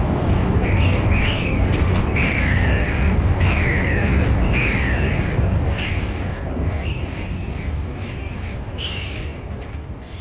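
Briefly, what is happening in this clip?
Gulls calling again and again with falling cries over a steady rush of sea noise.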